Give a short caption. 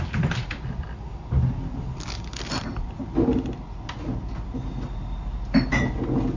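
Kitchen clatter: a scattering of clinks and knocks as dishes, lids and containers are handled, over a steady low hum.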